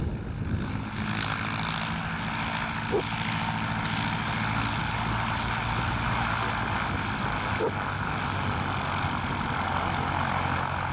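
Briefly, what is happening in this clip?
Cub light aircraft's propeller engine running at low power as it taxis on grass after landing.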